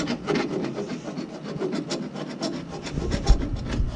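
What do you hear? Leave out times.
Rasping, scraping strokes of hand filing on metal at the rear brake caliper, taking it down so the wheel clears it.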